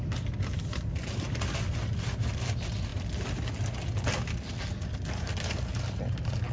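Thin plastic drink bag crinkling irregularly as it is handled, twisted and tied shut around shaved ice and juice.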